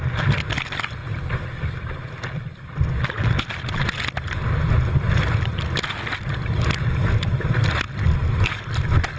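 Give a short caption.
Whitewater rushing and splashing over a kayak's deck and the camera mounted on it. A heavy low rumble surges and eases throughout, under a steady hiss of spray.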